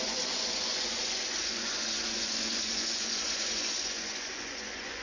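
Chicken pieces frying in spice paste in a hot wok, sizzling steadily. About four seconds in the sizzle drops and quietens as coconut milk is poured in.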